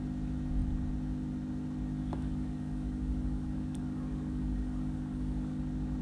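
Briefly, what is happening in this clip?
Steady low background hum with a few faint, widely spaced clicks.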